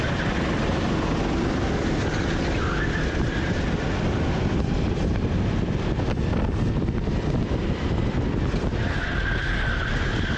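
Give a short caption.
Racing kart's 390 cc single-cylinder four-stroke engine (Sodikart SR4) running hard at racing speed, its note rising and falling through the lap.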